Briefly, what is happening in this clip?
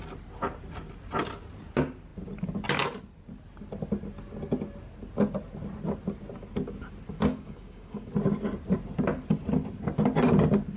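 Small metal clicks and clinks of brass clock gears, plates and steel tools as an old clock movement is taken apart by hand, with duller knocks of parts being handled.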